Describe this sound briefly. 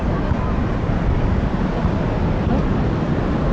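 Steady wash of surf and wind on a beach, with faint voices of beachgoers. A few sharp thuds stand out at irregular moments.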